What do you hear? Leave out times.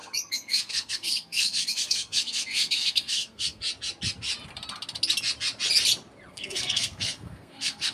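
A cage of small parrots, budgerigars among them, calling all together.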